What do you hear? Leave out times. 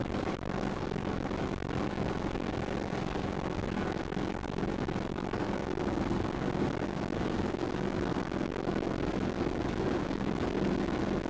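Hughes 300 helicopter in flight, heard from inside its cockpit: the steady drone of the piston engine and rotor, with a low hum under broad cabin noise that does not change.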